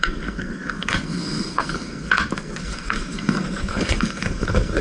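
Small screwdriver working the screws of a plastic screw terminal block as wires are pushed in and clamped: a run of light, irregular clicks and ticks of metal on plastic, about one every half second to a second.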